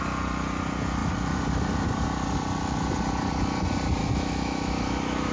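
Champion dual-fuel portable generator running steadily, a small engine's even drone.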